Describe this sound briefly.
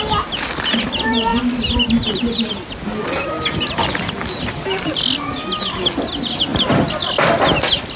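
A brood of chicks peeping rapidly and without pause, high and thin, while the mother hen clucks low now and then as she scratches for food. A few sharp knocks stand out.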